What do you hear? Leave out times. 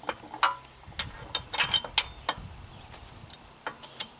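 Irregular sharp metal clicks and clinks as square steel tubing is handled and fitted into the receiver of a bumper-mounted rack.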